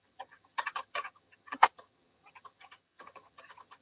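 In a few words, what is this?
clicks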